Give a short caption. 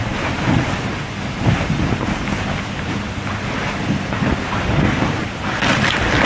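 Clothes being rummaged through by hand.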